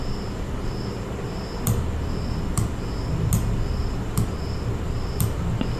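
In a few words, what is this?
computer mouse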